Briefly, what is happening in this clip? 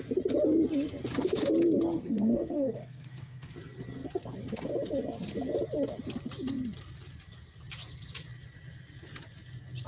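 A flock of domestic fancy pigeons cooing together, many low warbling calls overlapping in waves. A few sharp clicks cut through.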